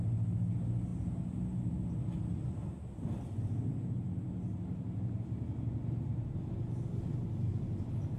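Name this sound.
bus engine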